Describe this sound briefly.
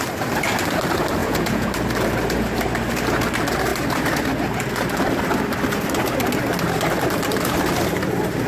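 A flock of Pakistani high-flyer pigeons cooing steadily in a loft, with many short clicks and wing flutters among them.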